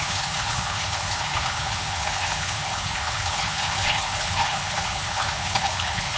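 Fish head pieces frying in hot oil in a pan: a steady sizzle with a few small crackles and pops.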